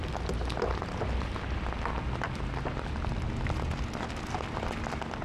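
Heavy rain falling, an even hiss with many separate drops ticking sharply close by.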